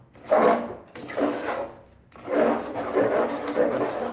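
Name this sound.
ladle stirring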